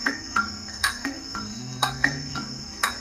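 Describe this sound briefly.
Slow instrumental jam.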